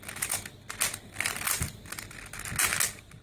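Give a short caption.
A plastic Rubik's cube being turned by hand: quick runs of clicks as its layers are twisted, with short pauses between runs.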